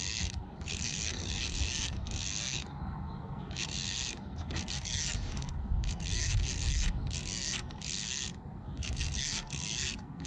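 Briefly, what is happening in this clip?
Spinning reel being cranked in repeated short spells with brief pauses between them as a lure is retrieved, its gears running close to the microphone.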